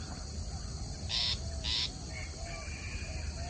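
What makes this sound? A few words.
nestling birds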